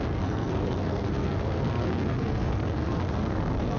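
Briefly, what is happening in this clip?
Formula Ford race car engine running at speed.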